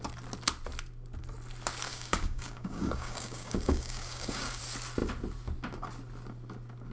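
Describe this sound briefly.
Plastic shrink wrap being torn open and crinkled off a cardboard game box, with scratches and taps of fingers on the box.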